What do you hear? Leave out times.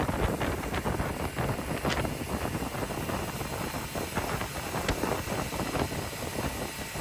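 Wind buffeting the microphone on a small motorboat under way, over the steady run of its engine and the splash of the wake.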